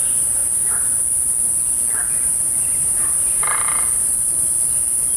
草楠, 桃米里Puli Township - Bird andTraffic Sound
Bird andTraffic Sound
Zoom H2n MS+XY
Nantou County, Taiwan, 5 May 2016